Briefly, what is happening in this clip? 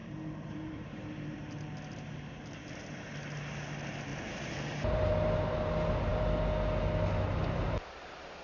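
Engines of rigid inflatable patrol boats running at speed on the water, a steady engine tone with water and wind noise.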